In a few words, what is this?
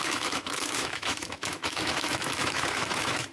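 plastic packet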